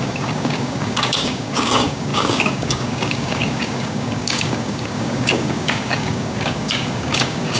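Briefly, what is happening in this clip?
People eating naengmyeon (cold buckwheat noodles): irregular clicks of chopsticks against stainless-steel bowls, with slurping and chewing.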